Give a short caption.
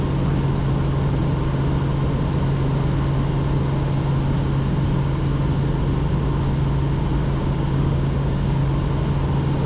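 Helicopter in flight: steady engine and rotor noise with a strong, unchanging deep hum.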